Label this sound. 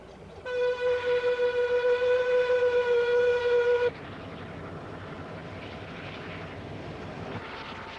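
train horn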